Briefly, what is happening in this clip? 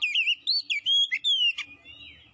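Oriental magpie-robin (kacer) singing.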